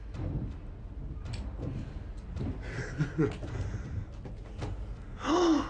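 Footsteps on old wooden stairs strewn with broken brick and plaster, with scattered crunches and knocks of debris under the shoes. Short vocal sounds from a man come around the middle, and a louder one just before the end.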